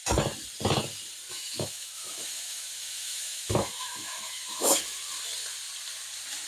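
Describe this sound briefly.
Pork rib pieces sizzling in a hot frying pan as more are laid in, with several sharp knocks of meat set down in the pan.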